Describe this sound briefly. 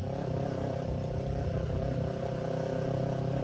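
Yamaha YZF-R25 parallel-twin engine running through an aftermarket Tiger exhaust while being ridden.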